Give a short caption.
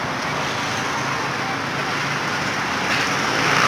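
Steady road traffic noise.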